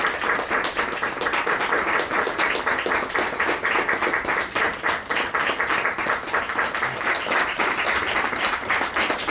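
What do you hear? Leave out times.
Audience applauding.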